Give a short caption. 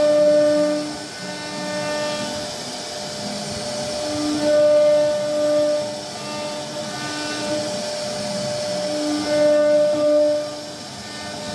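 CNC router spindle whining at a steady high pitch, with a hiss, as its bit carves a wooden door panel.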